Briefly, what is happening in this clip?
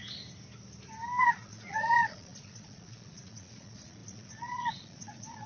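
A series of short animal calls, each rising and falling in pitch.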